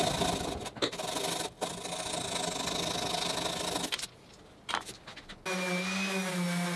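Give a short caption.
Japanese flush-trim saw rasping back and forth through a wooden dowel plug, cutting it flush with a frame corner, with short breaks between strokes.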